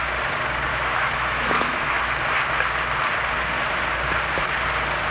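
Steady hiss with a low hum underneath and a few faint clicks.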